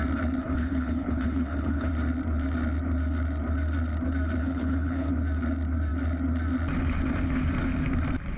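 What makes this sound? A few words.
wind noise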